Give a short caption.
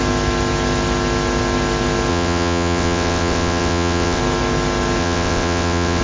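Steady electrical hum and hiss: several constant buzzing tones under an even hiss, unchanging throughout.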